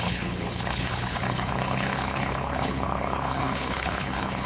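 Off-road 4x4's engine running at steady revs, a low even drone with no change in pitch.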